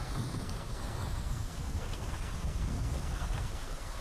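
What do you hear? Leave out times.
Strong wind buffeting the microphone with a continuous low rumble that gusts up and down, over choppy lake water splashing at the shore.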